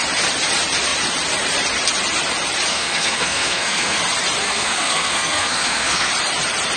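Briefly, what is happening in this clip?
Hail and rain pelting down in a dense, steady hiss of countless small impacts.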